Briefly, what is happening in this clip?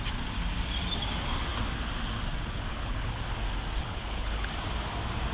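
Steady road traffic noise from a street, with a few brief knocks.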